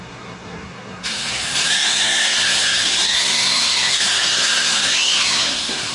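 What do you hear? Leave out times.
Cordless drill-driver running in spurts, its pitch rising and falling with the trigger as it drives screws into a wooden box.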